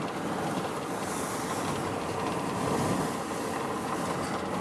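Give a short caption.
Steady road and wind noise inside a moving vehicle.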